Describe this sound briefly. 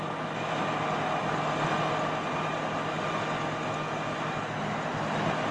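Dodge 5500 bucket truck idling with its PTO engaged, a steady hum and whine from the running truck and the hydraulics of the Altec AT40M boom as it is lowered and retracted.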